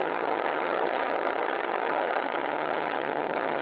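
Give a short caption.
Steady wind buffeting the microphone over the wash of water along a sailboat's hull.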